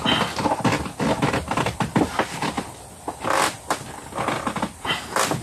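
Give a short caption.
Irregular knocks, clicks and rustling as a man handles a plastic barrel canoe and its flattened PVC ribs.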